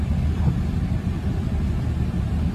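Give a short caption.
Steady low rumble of traffic on a flooded street. It starts just after a brief drop-out.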